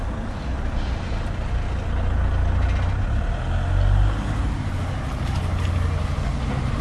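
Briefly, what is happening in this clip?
Street traffic: a steady low rumble with vehicles passing.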